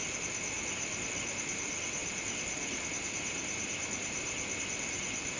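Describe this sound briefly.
Steady chorus of crickets chirring in a constant high drone, over a low, even background rumble.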